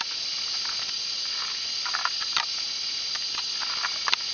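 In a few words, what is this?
drum unit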